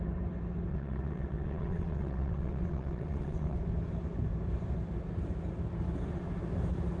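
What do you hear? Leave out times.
A diesel-electric locomotive hauling a freight train of tank wagons passes close by.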